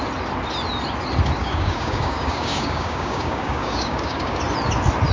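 Small songbirds chirping: short, quick high chirps scattered throughout, over a steady low rumble.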